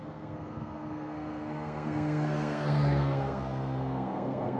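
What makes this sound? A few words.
car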